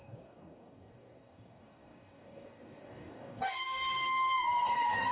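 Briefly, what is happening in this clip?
Passenger train's locomotive horn.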